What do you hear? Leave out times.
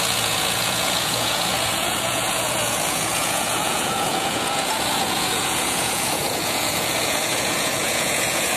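Mahindra Arjun 555 DI tractor's diesel engine running steadily under load, driving a straw reaper through the stubble. The reaper's chopping and blowing of the straw adds a continuous rushing hiss over the engine's even beat.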